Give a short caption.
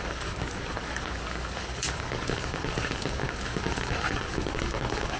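Steady rain falling, with raindrops pattering.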